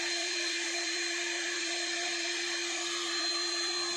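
A 2000-watt hot air gun running on its high setting: the blower fan motor gives a steady hum with a thin high whine over a rush of air. The heater element has failed, so the gun blows air but gives no heat.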